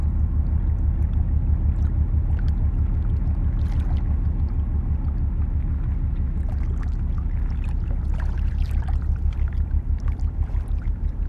Sahurs, France - Boat
A boat is passing by on the Seine river and an hopper dredger is cleaning constantly the river bed.
18 September, 18:00